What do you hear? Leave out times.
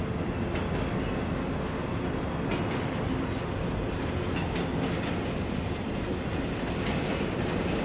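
Empty intermodal flatcars of a BNSF freight train rolling past: a steady, loud noise of steel wheels on rail, with some clicking and brief higher-pitched squeals here and there.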